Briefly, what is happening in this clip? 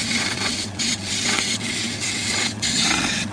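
Wood lathe running with a sanding disc rasping against the spinning cherry-wood goblet, over the motor's steady hum.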